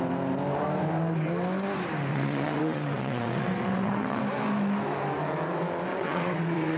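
Engines of several folkrace cars revving hard as they race past, their pitch rising and falling with the throttle.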